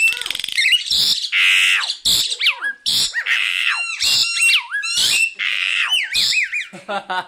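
Caged black-collared starling calling loudly: harsh bursts alternating with looping up-and-down whistles, repeated over and over, with a quick run of stuttering notes near the end.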